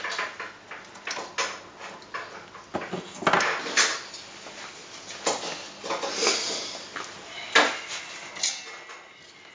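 Irregular sharp metallic clinks and taps of tools and parts being handled on a workbench during soldering work on a circuit board.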